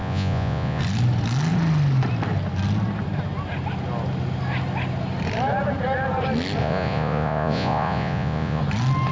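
Demolition derby car engines idling, one revving up and back down about a second in, with people's voices over them.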